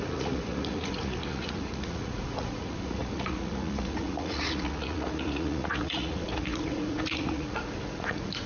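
Close-miked mouth sounds of eating a chocolate-coated ice cream bar: biting and chewing, with scattered small clicks and a few sharper ones past the middle.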